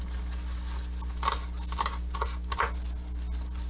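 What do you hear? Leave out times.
Kitchen knife chopping fresh parsley on a plastic cutting board: scattered, irregular taps of the blade on the board over a steady low hum.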